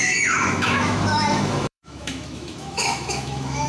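Children's voices as they play: a high cry with a falling pitch at the start, then scattered chatter and calls. The sound cuts out completely for a moment just before the middle.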